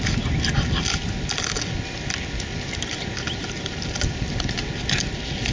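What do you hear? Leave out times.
Wolfdog pup gnawing and tugging at a dry, crumbly log, its teeth giving irregular cracks, clicks and scrapes on the wood.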